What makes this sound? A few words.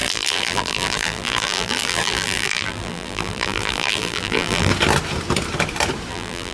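snack bag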